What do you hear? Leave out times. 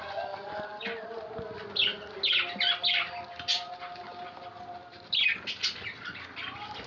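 A budgerigar bathing in a bucket of water, flapping its wings in the water in short splashy bursts.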